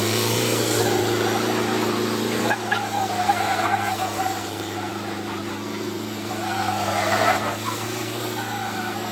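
The 2.2 L turbo-diesel from a 1983 Ford Ranger, powering a motorized picnic table, running loud at a steady high engine speed while the tires scrub and skid through donuts.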